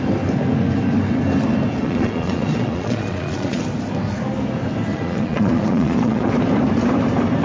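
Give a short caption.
Steady outdoor background noise.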